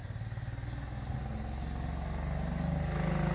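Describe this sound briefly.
Engine of a garden tractor built for high speed, running hard as it is driven fast. Its pitch glides up and down and it grows louder and quieter as the tractor passes, moves off and comes back.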